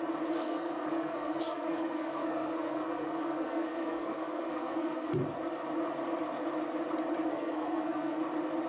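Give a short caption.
Milling machine spindle running at its lowest speed with a slitting saw on the arbor: a steady mechanical hum with one strong constant tone.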